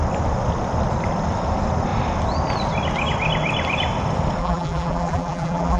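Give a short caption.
Steady low outdoor rushing noise.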